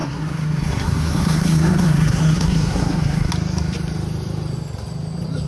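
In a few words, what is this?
vehicle engine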